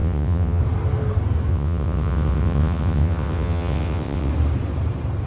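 Steady low hum and rumble inside a Nagasaki Electric Tramway 3000-series low-floor tram standing still, from its onboard equipment running while it waits.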